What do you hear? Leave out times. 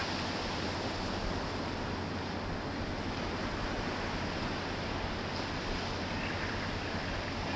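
Steady low drone of a grab-dredger crane barge's machinery working offshore, mixed with the wash of surf.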